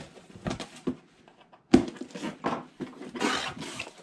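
A cardboard box being opened by hand: tape slit and the flaps pulled back, with rustling and scraping of cardboard and one sharp knock about two seconds in. Denser rustling near the end.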